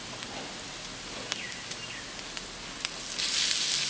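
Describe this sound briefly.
Onions and minced beef frying in ghee on a hot iron tawa.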